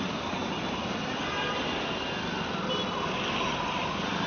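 Heavy city street traffic, with buses and cycle rickshaws close by: steady engine and road noise, with a couple of short horn toots about two and three seconds in.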